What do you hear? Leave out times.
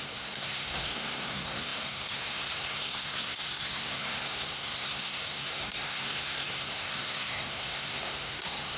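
Raw chicken pieces sizzling in oil in a stainless steel frying pan with dried red chillies and onion, stirred with a metal spoon that clicks and scrapes against the pan now and then.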